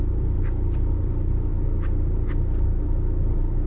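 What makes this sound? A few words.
pen on paper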